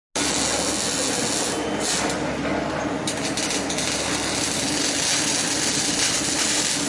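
Robotic arc welding of steel scaffolding planks: a steady, dense crackle and hiss from the welding arc and spatter, with a low machine hum beneath. It starts abruptly just under half a second in.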